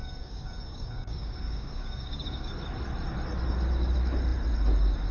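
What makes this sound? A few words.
train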